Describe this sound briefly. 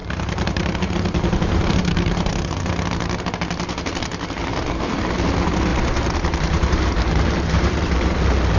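Supercharged nitromethane-fuelled drag racing V8 running, a continuous rapid crackling firing.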